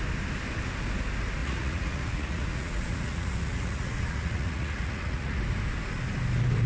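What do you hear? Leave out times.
Steady drone of factory machinery from a running powder electrostatic spraying line for brake pads.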